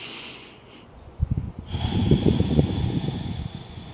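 A person breathing deeply: a hissing breath that fades out about a second in, then a slower, rougher breath out that lasts about two seconds.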